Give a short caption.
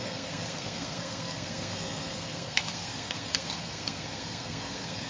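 Chicken skins at a rolling boil in a large stainless-steel pot: a steady bubbling hiss.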